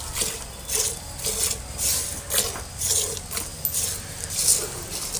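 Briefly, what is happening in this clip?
Hand-milking of a buffalo.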